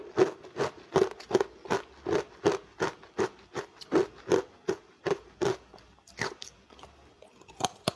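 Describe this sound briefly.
Hard ice dusted with matcha powder being bitten and chewed close to the microphone.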